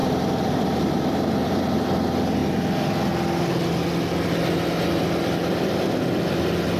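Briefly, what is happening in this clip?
Piper light aircraft's piston engine and propeller droning steadily, heard from inside the cabin in flight.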